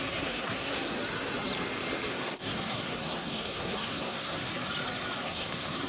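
Steady splashing and spraying of water from the jets of Jean Tinguely's kinetic fountain sculptures falling into the shallow basin, with people's voices in the background.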